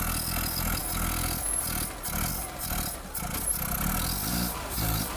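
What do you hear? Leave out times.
A Maruti 800's three-cylinder petrol engine runs while its carburetor is worked by hand. The engine speed is held at a few steady levels.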